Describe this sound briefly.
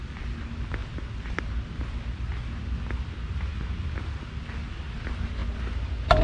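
A steady low rumble of movement.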